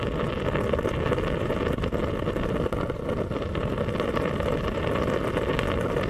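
Mist humidifier bubbling: a dense, steady run of small bubble pops, which falls away to a faint hiss shortly before the end.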